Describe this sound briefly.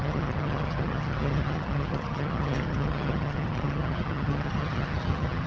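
Steady wind rush buffeting a GoPro Hero7's microphone as a bicycle rolls along a road at speed, mixed with the hiss of the tyres on asphalt.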